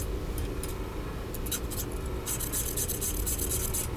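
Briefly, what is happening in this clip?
Hand file scraping back and forth across a forged steel tenon, shaping it to fit a mortise, with short pauses between runs of strokes.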